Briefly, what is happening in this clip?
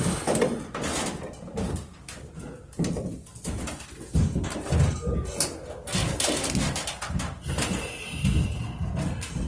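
Scattered clicks, taps and rustles of electrical wires being handled and twisted together by hand at a metal junction box.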